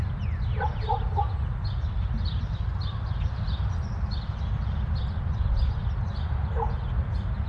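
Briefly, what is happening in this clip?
Animal calls: many quick, high, falling chirps throughout, with a few short lower calls, some in pairs, over a steady low rumble.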